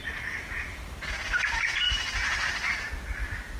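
High chirping animal calls, loudest about one and a half seconds in.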